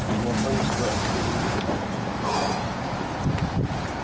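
Steady outdoor background noise with brief low voices, and a few low thumps on the microphone near the end.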